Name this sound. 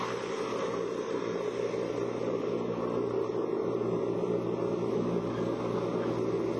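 aircraft engine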